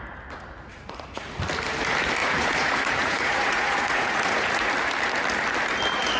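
A couple of low thuds, then a large audience breaks into applause a little over a second in, loud and sustained.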